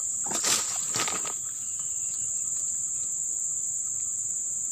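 Steady high-pitched insect chorus, with a brief noisy burst about a second in.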